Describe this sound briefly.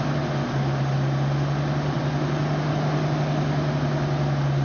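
A vehicle engine running steadily.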